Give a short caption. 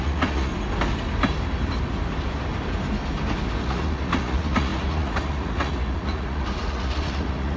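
Tank cars of a manifest freight train rolling past: a steady rumble of steel wheels on rail with irregular clicks and clanks as the wheels cross rail joints.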